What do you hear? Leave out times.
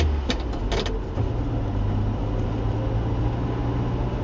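Car running along the road, heard from inside the cabin.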